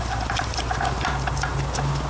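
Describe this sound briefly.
Wiring harnesses and plastic connectors being handled, with scattered small clicks and rustles of cable, over a low steady hum.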